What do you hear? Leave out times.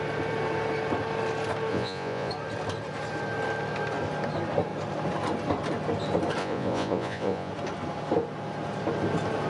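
Open utility vehicle's engine running steadily with a droning whine, while the vehicle's frame and seats rattle and clatter over a rough dirt track.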